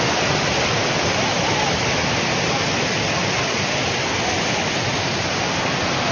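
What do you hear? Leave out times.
Waterfall: a steady, loud rush of falling water.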